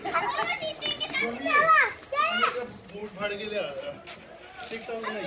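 Children's voices talking and calling out while playing, with a loud high voice sliding up and down in pitch about one and a half seconds in.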